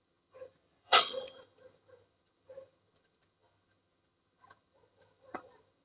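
Clicks and taps of handling a compact fluorescent bulb's plastic base and ballast circuit board while desoldering it with a soldering iron: one sharp click about half a second in, then a few lighter scattered taps.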